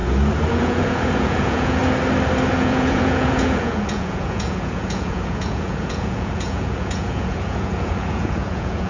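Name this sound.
diesel engine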